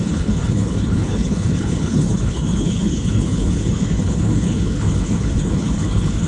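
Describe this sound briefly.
McDonnell Douglas MD-88's rear-mounted Pratt & Whitney JT8D jet engines spooling up for takeoff, heard inside the cabin.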